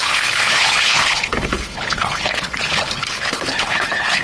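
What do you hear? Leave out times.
Water pouring and sloshing as hands rub and rinse blackened, hay-cooked beef in a basin.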